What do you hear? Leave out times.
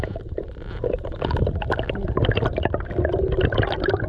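Underwater sound picked up through an action camera's waterproof housing.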